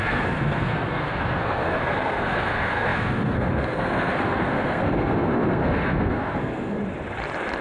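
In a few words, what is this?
wind noise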